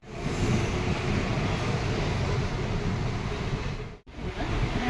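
Mumbai suburban local train running: steady, loud running noise, broken twice by abrupt cuts.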